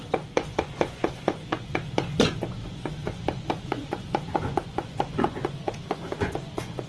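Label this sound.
tapping stick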